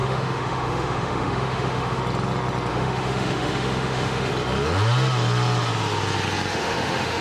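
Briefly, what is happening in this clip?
Two-stroke chainsaw running at high throttle.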